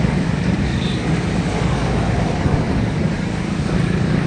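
Steady low rumble with hiss: outdoor background noise.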